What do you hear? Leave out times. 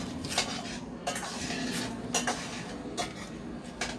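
Irregular clicks, knocks and clatter of plastic laptop casing parts and small metal parts being handled as a Lenovo G450 laptop is taken apart by hand.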